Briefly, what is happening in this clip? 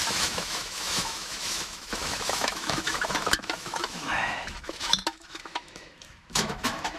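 Plastic rubbish bags rustling and crinkling as rubbish is pulled about by hand, with aluminium cans and glass bottles clinking against each other.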